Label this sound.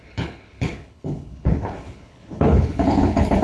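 footsteps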